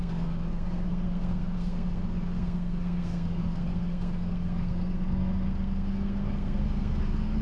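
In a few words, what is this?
bus engine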